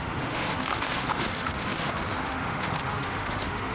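Steady hum of road traffic, with scattered light ticks and scuffs over it for the first couple of seconds.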